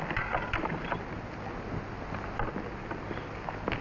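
A few scattered sharp knocks and taps over a steady hiss on an old film soundtrack, the loudest a quarter of the way in and again past the middle.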